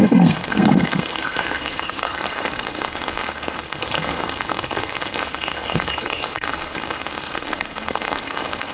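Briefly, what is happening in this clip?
Female leopard's sawing call.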